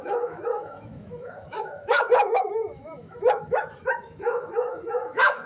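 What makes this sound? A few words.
dog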